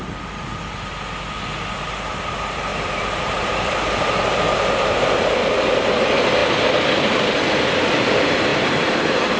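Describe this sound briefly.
Northern diesel multiple unit passing close by on the rails.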